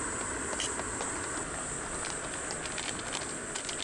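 Portable gas camping stove burner hissing steadily under a pot, with scattered light clicks of chopsticks against the metal pot.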